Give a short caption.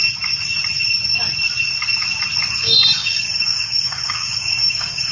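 Steady high-pitched chorus of forest insects, several even tones held without a break.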